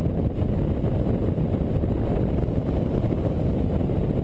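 Motorcycle on the move, heard through a rider-mounted action camera: a steady low rumble of wind buffeting the microphone mixed with the engine running.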